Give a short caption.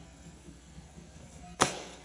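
Plastic food containers knocking, clattering and scraping as they are slid onto a refrigerator shelf.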